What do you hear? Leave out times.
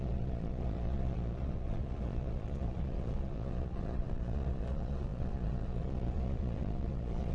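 Bus cabin at highway cruising speed: a steady low drone of engine and road noise, unchanging throughout.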